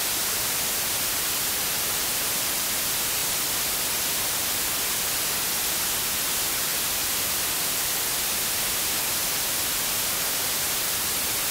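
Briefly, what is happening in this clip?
Loud, steady static hiss, strongest in the treble, with nothing else heard through it: a broken or noise-filled audio track rather than any sound in the room.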